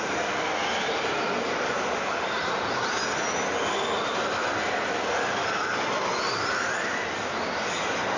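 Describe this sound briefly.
Several electric radio-controlled model cars lapping a carpet track, their motors whining up and down in pitch as they accelerate and brake, over a steady hiss of tyres on carpet. The sound echoes in a large hall.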